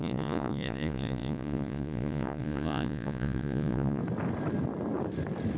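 Wind buffeting the microphone on a moving motorcycle, a loud, steady rush with the bike's engine running underneath.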